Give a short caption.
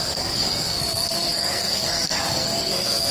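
Steady, high-pitched insect chorus.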